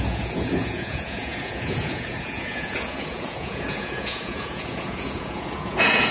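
Steady workshop noise with a constant high whine, under light clicks and rubbing as cables are handled in a plastic cable drag chain, with one louder clack a little past five and a half seconds in.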